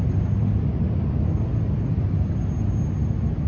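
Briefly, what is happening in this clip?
Steady low rumble of heavy city road traffic, with cars, taxis and motorbikes running in the lanes close by.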